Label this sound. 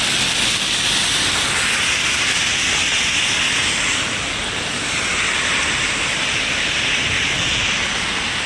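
rain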